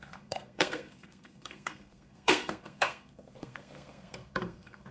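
Sharp plastic clicks and taps from handling a small pull-cord mini chopper as its lid and container are fitted together and paste is added, about four separate knocks spread out, the loudest two close together near the middle.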